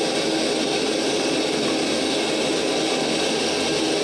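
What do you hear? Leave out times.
Forge burner running with a steady, even rushing noise.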